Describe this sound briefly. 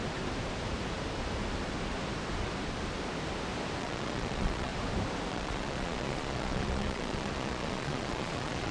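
Steady rush of water from a waterfall.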